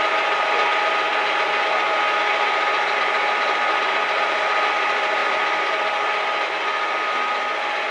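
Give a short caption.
Metal shaper running with a steady mechanical drone of its motor and gear drive, holding several fixed tones, with a few faint light clicks.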